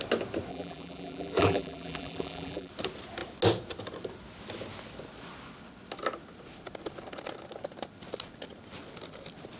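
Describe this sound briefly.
Hand assembly on a 3D printer frame.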